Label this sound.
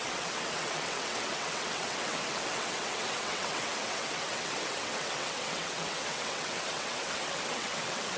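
stream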